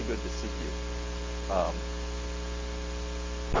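Steady electrical mains hum, with a faint murmur of voices in the first second. A man's voice starts speaking loudly just before the end.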